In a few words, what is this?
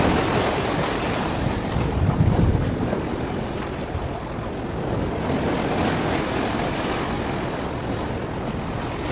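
ocean waves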